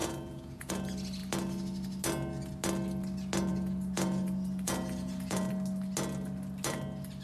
Córdoba Botanic Gardens, greenhouse, rain
Raindrops activating a metal structure in a greenhouse at the botanical garden. Birdsongs in the background.